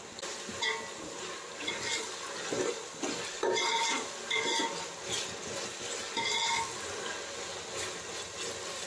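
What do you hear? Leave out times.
Perforated metal spoon stirring in a metal cooking pot, with a dozen or so sharp ringing clinks as it strikes the pot, over a steady sizzle of green leaves frying in hot oil and masala.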